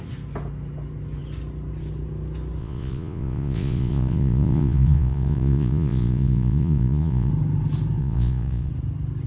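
A vehicle's engine droning past, a low hum that builds over a few seconds, is loudest near the middle and fades away. Light clicks of chopsticks and bowls come and go around it.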